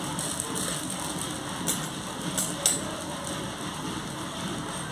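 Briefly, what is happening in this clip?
A dosa sizzling with a steady hiss as it cooks on a small hot iron tawa.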